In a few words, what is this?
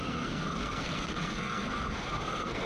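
wind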